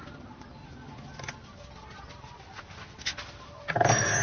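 Light metallic clicks of tools and parts handled against a stopped lathe spindle, with one sharper click about three seconds in. From about four seconds comes louder metal-on-metal scraping with a brief ringing, as a tapered roller bearing is pushed onto the steel spindle by hand.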